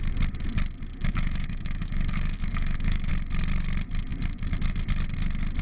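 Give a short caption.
Steady wind rumble and vibration noise on the microphone of a bicycle-mounted camera during a ride, mixed with cars passing on the road alongside.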